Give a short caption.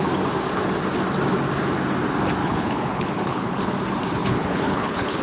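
Steady rushing background noise with faint, scattered ticks and no clear single source.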